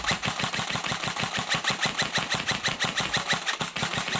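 Airsoft rifle firing on full auto: a rapid, evenly spaced rattle of shots that keeps going without a break.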